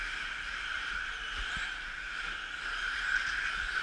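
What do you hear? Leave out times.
Several electric 1/10-scale 4x4 short course RC trucks racing on a dirt track: a steady high whine of their motors and drivetrains over tyre noise.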